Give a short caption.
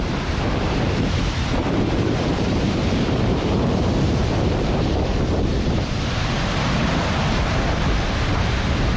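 Roar of the Goðafoss waterfall: a loud, steady rush of falling water, with wind on the microphone.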